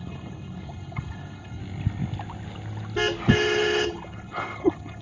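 A horn sounds once, a flat steady honk of about a second, a little past halfway through, over faint background noise.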